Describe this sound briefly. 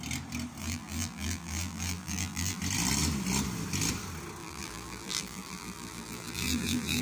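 Opel Kadett's engine running and being revved up and down over and over.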